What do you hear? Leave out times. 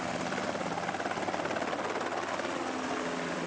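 Enstrom F-28C piston-engined light helicopter running with its main rotor turning.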